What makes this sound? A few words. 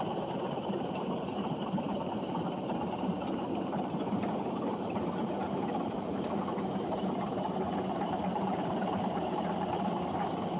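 engine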